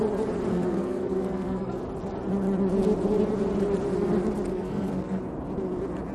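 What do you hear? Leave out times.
Honeybees buzzing in a steady hum over an opened hive.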